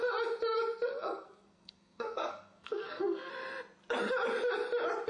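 A man crying aloud, sobbing and wailing in three long bouts with short breaks between.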